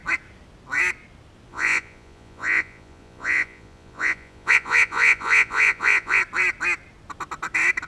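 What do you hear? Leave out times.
Double-reed duck call (Fearless Calls Marsh Boss) blown in strings of loud duck quacks.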